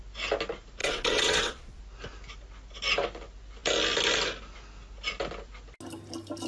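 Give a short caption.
A metal food bowl clatters and scrapes on a wooden floor under a cat's paw, in about eight separate short bursts.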